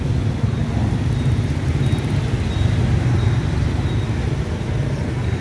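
Steady low rumble of street traffic, motorbikes and cars going by.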